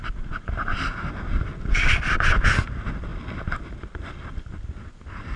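Wind rumbling on the camera microphone, with a burst of rustling and scraping about one and a half to two and a half seconds in, as of the camera brushing against clothing or scrub.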